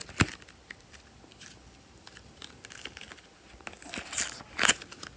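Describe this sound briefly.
Soft modelling clay being pressed and peeled out of a flexible silicone honeycomb mould: irregular sharp crackles and clicks with soft crinkling between them.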